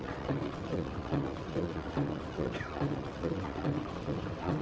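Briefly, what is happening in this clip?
Vintage Gardner diesel engine idling with a steady, even knocking beat.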